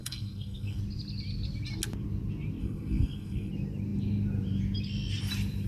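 Birds chirping faintly over a steady low hum, with one sharp click about two seconds in.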